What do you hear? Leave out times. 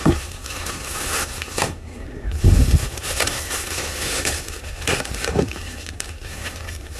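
Clear plastic bags crinkling and rustling as plastic-wrapped electric fan parts are handled in a cardboard box, with scattered sharp knocks and clicks.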